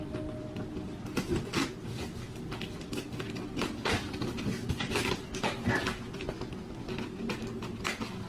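Scissors slicing through packing tape on a cardboard box, with irregular snips, scrapes and cardboard rustling, and a sharper click near the end.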